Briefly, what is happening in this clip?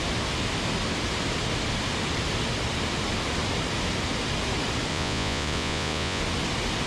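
Steady rushing of a mountain stream running high with water, an even, unbroken wash of noise.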